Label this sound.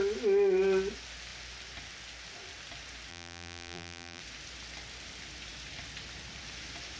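crying man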